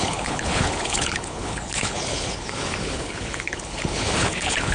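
Shallow lake water sloshing and lightly splashing around an angler wading in the margin as he scatters hemp seed and tiger nuts over his spot, with irregular small splashes.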